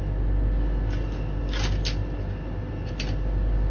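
A few short scrapes and clicks of wire and small tools being handled on a workbench, the loudest a pair near the middle, over a steady low background hum.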